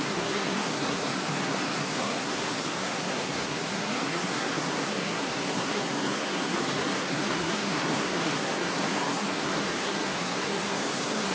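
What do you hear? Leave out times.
Steady, even wash of ocean surf breaking along a beach.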